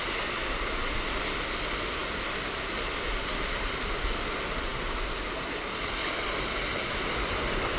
美崙溪, Hualien City - Sound of the waves
Sound of the waves
Binaural recordings
Zoom H4n+ Soundman OKM II + Rode NT4